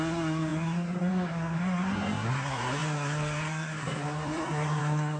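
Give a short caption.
Rally cars driven hard through a snowy corner one after another, their engines repeatedly revving up and dropping as they accelerate and change gear.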